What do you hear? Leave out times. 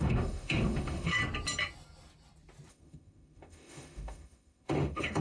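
Two large pipe wrenches straining on a threaded fitting of a 2-inch steam main pipe: bouts of scraping and creaking metal as the joint is worked loose.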